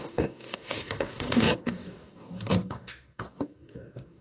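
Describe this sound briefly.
Handling noise from the throttle body and accelerator-cable linkage of a Hero Splendor BS6 being worked by hand, with the engine off.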